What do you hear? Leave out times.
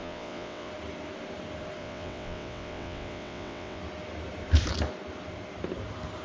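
Canister vacuum cleaner running.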